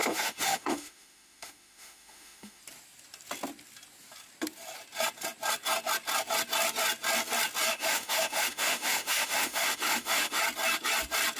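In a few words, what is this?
handsaw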